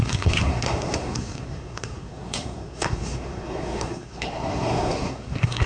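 Handling noise as a wristwatch on a leather strap is put on the wrist: scattered light clicks and soft rustling.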